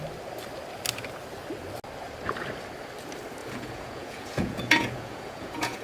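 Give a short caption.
Steady running water with scattered short, sharp splashes and clicks.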